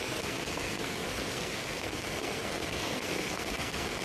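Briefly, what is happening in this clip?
Steady rain falling, a dense hiss with many separate drops ticking on a surface.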